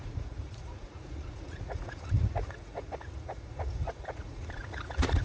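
Spurfowl feeding at a seed pile on a wooden stump: a run of short, soft notes, about a dozen over three seconds, then a loud sharp thump near the end as a bird lands on the stump.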